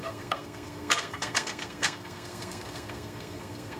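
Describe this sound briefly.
Wooden spoon stirring a thick sauce in a skillet, scraping and clicking against the pan at irregular intervals.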